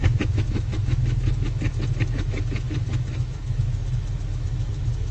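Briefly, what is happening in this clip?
Barn owl preening.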